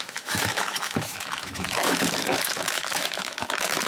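A cardboard blind box being handled open and the crinkly foil pouch inside it rustled and pulled open by hand: a dense, irregular crinkling.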